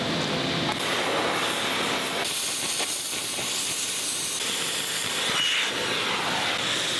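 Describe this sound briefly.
Oxy-fuel cutting torch hissing steadily as its flame and oxygen jet cut through thick steel plate. The hiss changes in tone and strength several times.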